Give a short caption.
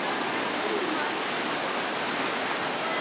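Steady rush of a shallow mountain river's whitewater pouring over rocks in rapids, with faint voices of people in the background.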